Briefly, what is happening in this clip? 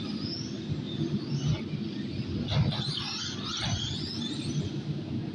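1/10-scale electric RC off-road cars running on an indoor carpet track: high-pitched motor whine rising and falling as they speed up and slow down, with a few sharp knocks.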